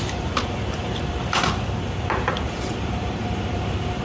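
Five or six light, sharp clicks and taps from gloved hands handling a foil-capped glass shake flask and a micropipette, the loudest about one and a half seconds in. A steady low hum runs underneath.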